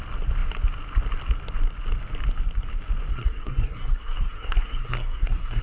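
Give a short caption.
Wind buffeting the microphone with a steady low rumble over the rolling noise of a mountain bike on the move, with scattered small clicks and rattles.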